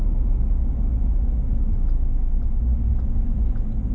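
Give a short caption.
Steady low rumble of a car being driven at low speed, heard from inside the cabin: engine and tyre noise.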